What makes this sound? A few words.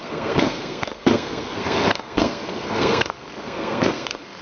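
fireworks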